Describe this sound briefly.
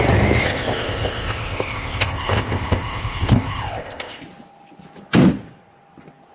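Honda Pioneer side-by-side UTV driving up on gravel.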